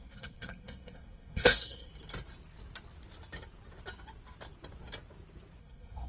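Steel lever-type fence post puller being worked, its handle and jaw giving light irregular metallic clicks, with one sharp ringing clank about one and a half seconds in as it grips and levers a post out of the ground.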